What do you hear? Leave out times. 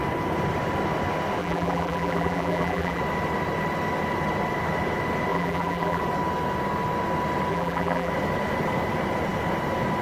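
Helicopter heard from aboard while it hovers: a loud, steady rotor and engine noise with a high turbine whine held at one pitch.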